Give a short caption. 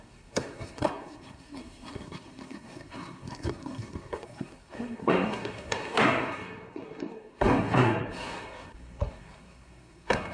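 Screwdriver working on the rusty screws and plastic housing of an old electric fan during disassembly, with irregular knocks, clicks and scraping as the parts are handled.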